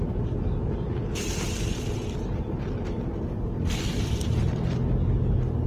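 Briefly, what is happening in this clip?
Steady low rumble of a vehicle's cabin on the move.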